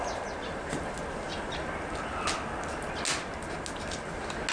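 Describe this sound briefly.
Hands peeling the membrane off raw lamb testicles on a wooden cutting board: soft wet handling noise with about a dozen scattered sharp clicks, over a steady low background rumble.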